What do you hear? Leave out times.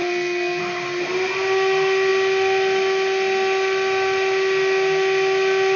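Spindle of a MillStep PAX6050V2 CNC milling machine whining steadily while a small end mill cuts slots into a plastic plate, over a hiss from the nozzles aimed at the cutter.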